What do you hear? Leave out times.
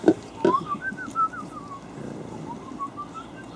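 Havanese puppies whimpering in thin, high squeaks that rise and fall in short strings.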